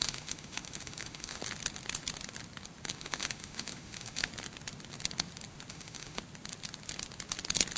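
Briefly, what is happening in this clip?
Wood logs burning in a fireplace, crackling with many small, irregular pops over a low, steady rumble of the flames.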